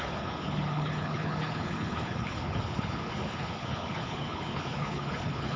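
English Electric ex-Queensland Railway Class 1620 diesel train passing: a steady rumble of engine and running gear, with a low engine hum that comes up about half a second in.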